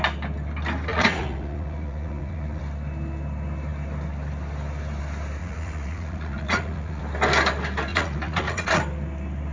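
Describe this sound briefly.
Crawler excavator's diesel engine running steadily under load, with clusters of irregular knocks and clanks from the working arm and bucket as it digs and places wet peat mud.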